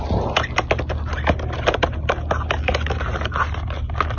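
Hands opening and rummaging in a cardboard Pokémon trading card box: a string of irregular light clicks, scrapes and crinkles of the cardboard packaging.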